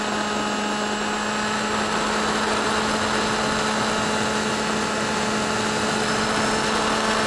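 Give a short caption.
RC foam plane's electric motor and propeller running with a steady whine, over wind rush on the onboard camera.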